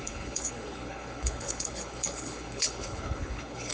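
Small steel rifle-bolt parts clicking and scraping together as a firing pin assembly with a bolt shim on it is worked by hand into the bolt body. There are a few light metallic clicks, the sharpest about three seconds in, amid soft handling bumps.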